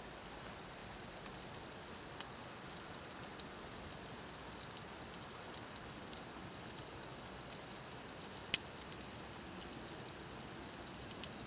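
Eggs and cheese frying in a pan over a camping gas stove: a steady sizzle with scattered small crackles and one sharp pop a little past the middle.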